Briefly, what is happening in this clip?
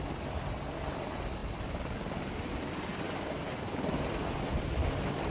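AH-64 Apache attack helicopters running with rotors turning, a steady heavy rotor and turbine noise.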